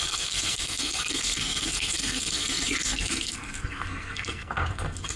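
Water running from a tap into a sink for a little under four seconds, then shut off, followed by faint scattered clicks.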